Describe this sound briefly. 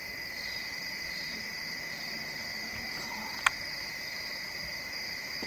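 Night chorus of crickets and other insects: two steady trills at different pitches, the higher one pulsing rapidly.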